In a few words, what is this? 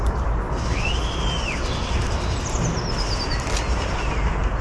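birds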